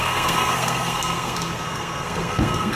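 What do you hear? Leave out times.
Electric stand mixer running steadily, its beater creaming margarine and sugar.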